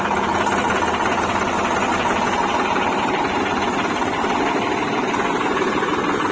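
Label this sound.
tractor engine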